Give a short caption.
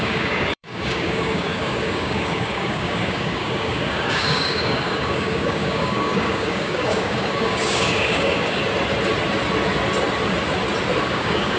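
Steady running noise of a Taipei MRT train in the station, with faint steady tones over the rumble.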